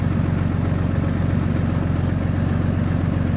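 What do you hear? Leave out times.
Diesel engine of a BMP infantry fighting vehicle idling steadily with a deep, even rumble, heard from on top of the hull.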